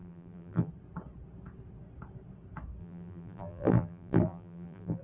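Hard plastic Schleich animal figurines being walked and set down on a surface by hand: a series of light taps and knocks, faint at first, with several louder knocks from about three and a half seconds in.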